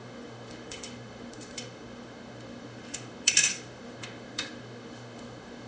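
Scattered light clicks and ticks of small metal hardware being handled as a clamp is fitted onto a rear brake line, the loudest pair of clicks a little past halfway, over a steady low hum.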